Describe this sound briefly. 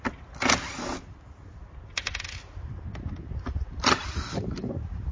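Cordless drill-driver spinning out T20 Torx screws from the plastic back of a car door card, one after another.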